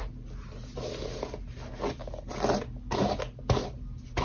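Long straight wig hair rustling as a hand runs through it and lifts it, in a string of short, irregular strokes.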